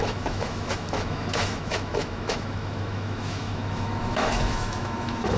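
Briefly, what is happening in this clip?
Bakery work sounds over a steady low hum: a run of light taps and knocks.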